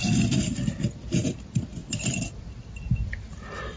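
Small metal eyelets clinking against each other and the jar lid as fingers pick through them, a scatter of light clicks over the first couple of seconds that then fades.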